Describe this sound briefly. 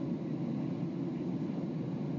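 Steady cabin rumble of a Boeing 757-200 climbing after takeoff: the jet engines and rushing airflow heard from inside the cabin at a window seat by the wing.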